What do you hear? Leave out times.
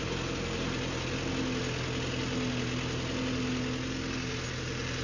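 Kubota MU4501 tractor's four-cylinder diesel engine running steadily at an even pitch while pulling an 11-tine cultivator through the soil.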